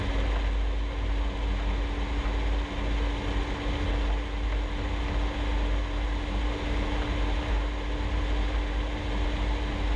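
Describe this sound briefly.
Road noise of a vehicle driving, heard from beneath it at the front axle: a heavy, steady low rumble with tyre and drivetrain noise.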